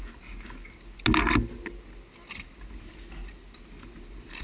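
Low rumble of wind on the microphone, with a short burst of sharp rattling clicks about one and a half seconds in.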